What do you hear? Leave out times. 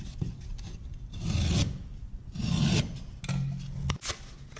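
A paper-faced drywall patch rubbed and scraped against the wall as it is test-fitted over the hole.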